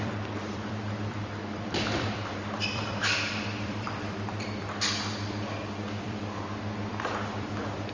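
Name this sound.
table tennis ball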